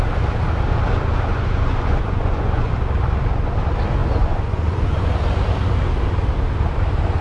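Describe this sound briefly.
Modenas GT128 motorcycle engine running under way in traffic, with road and wind noise. The engine note steps up and down a few times as the throttle changes.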